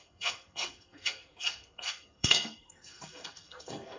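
A hand vegetable peeler scraping the skin off a sweet potato in quick even strokes, about two and a half a second, then a sharp click about halfway through, followed by fainter scraping.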